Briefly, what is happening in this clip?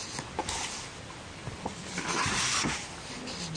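Pages of a paperback colouring book being turned by hand.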